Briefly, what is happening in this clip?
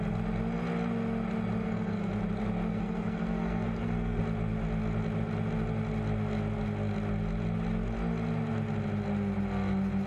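The electric motors and propellers of a DJI Phantom 1.1.1 quadcopter buzz loudly in flight, heard through the GoPro fixed to the airframe. The pitch of the buzz shifts up and down as the motors change speed.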